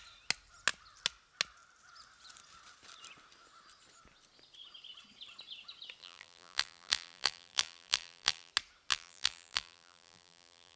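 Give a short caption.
A wooden stake being hammered into the ground with a hatchet.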